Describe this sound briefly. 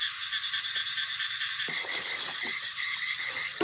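Chorus of frogs calling at night in quick, evenly repeated notes.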